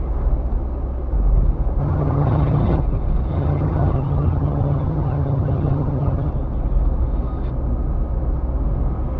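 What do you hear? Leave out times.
Car engine and road noise heard from inside the cabin, with a steady low rumble.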